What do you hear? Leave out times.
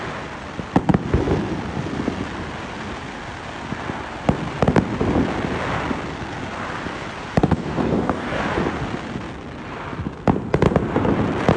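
Aerial fireworks bursting: sharp bangs at irregular intervals, some in quick clusters, over a continuous crackle.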